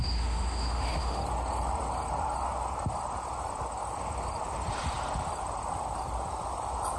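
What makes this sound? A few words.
insect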